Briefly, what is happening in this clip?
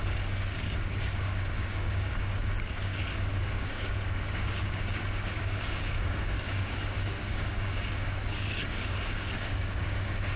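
Wind buffeting the camera's microphone over a steady low ATV engine rumble while riding.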